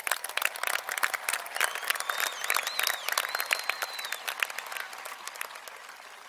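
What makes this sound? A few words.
applause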